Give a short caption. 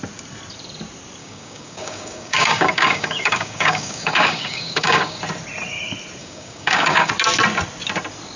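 Bamboo poles knocking and clattering in bursts of rapid sharp clicks as they are handled and fitted into a hut frame, over a steady high insect drone with a few short bird chirps.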